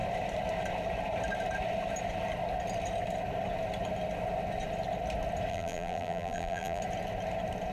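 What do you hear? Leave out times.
Steady machine hum heard underwater in a swimming pool, unchanging throughout, with a few faint clicks.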